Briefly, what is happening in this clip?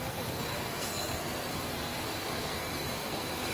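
Steady industrial machine noise of a running plastic blown film extrusion line.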